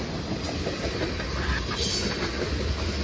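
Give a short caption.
Freight train cars rolling past close by: a steady rumble of steel wheels on rail with clickety-clack over the rail joints and a few sharp clacks.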